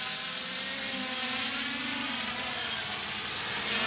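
Quadcopter electric motors and propellers whirring, their pitch sliding up and down as the throttle changes, with a steady high whine alongside.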